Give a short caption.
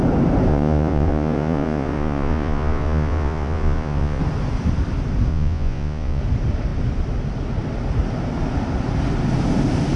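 Rough surf breaking on a stony shore, swelling and easing in three long surges, with wind buffeting the microphone.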